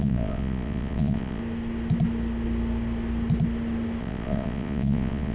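Computer mouse buttons clicking, about six quick clicks spaced roughly a second apart, over a faint steady hum.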